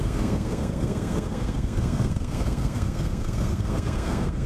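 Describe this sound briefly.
Steady wind rush on the microphone of a camera on a Triumph Tiger 800 XCA at highway speed, with the bike's engine and road noise underneath.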